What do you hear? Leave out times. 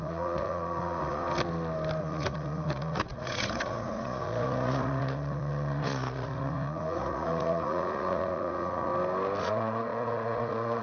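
Jet ski engine running under way, its pitch rising and falling several times as the throttle is opened and eased off, with scattered knocks of water and spray slapping the hull.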